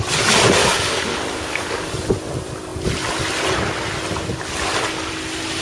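Surf washing in on the shore, with wind buffeting the microphone.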